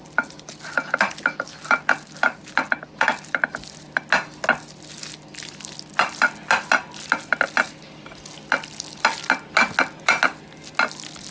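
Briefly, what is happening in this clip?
Spatula stirring a mayonnaise-dressed chicken salad in a glass baking dish.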